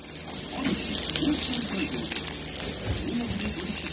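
Food sizzling on a hot cooking surface, a steady hiss that grows louder about a second in, with indistinct voices underneath.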